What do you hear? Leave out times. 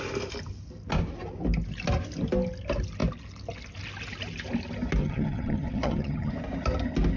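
A few knocks of a metal saucepan in a steel sink.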